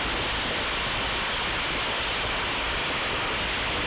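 Hovering helicopter heard at its open cabin door, a loud, steady rushing noise with no distinct tones or changes.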